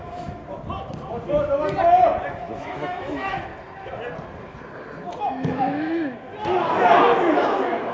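Players' voices calling across a football pitch during play, with sharp knocks of the ball being kicked. A louder burst of several voices comes about seven seconds in.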